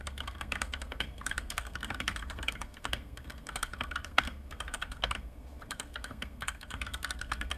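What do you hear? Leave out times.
Fast typing on a Fantech MAXFIT61 60% mechanical keyboard with Outemu Red linear switches and stock keycaps.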